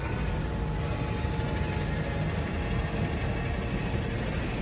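Small battery-electric vehicle chassis driving on asphalt: a steady low rumble from the tyres and drive with a faint, even electric motor whine.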